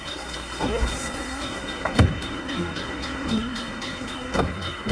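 Freight train rolling past a level crossing: a steady low rumble with a few separate knocks.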